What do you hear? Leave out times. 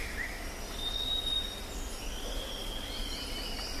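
Forest ambience of several birds calling over a steady high hiss.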